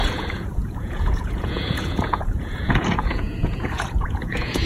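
Water splashing and sloshing at the rocky shoreline in several irregular surges as a large catfish is played to the bank and grabbed by hand, over a low wind rumble on the microphone.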